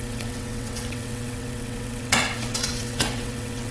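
A couple of light knocks and clicks as the aluminium square tube is turned over on the workbench, about two seconds in and again about a second later, over a steady electrical hum.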